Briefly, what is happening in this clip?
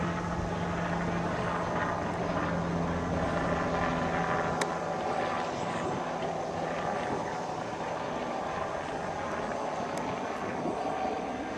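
Steady engine drone.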